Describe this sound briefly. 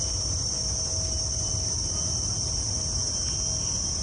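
Unbroken high-pitched insect chorus, a steady shrill drone of forest insects, with a few faint short clicks here and there.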